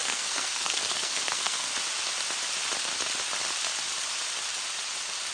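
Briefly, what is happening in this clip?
Steady rain falling on broad, wet leaves.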